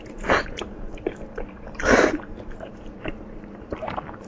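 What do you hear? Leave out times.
Close-miked eating sounds: biting into and chewing fatty marinated pork in chili sauce, with irregular wet bites and chewing throughout.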